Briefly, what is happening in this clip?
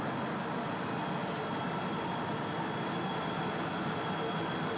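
Large cold milling machine working along the road: a dense, steady grinding machine noise of engine and cutting drum on asphalt, with a constant whine on top.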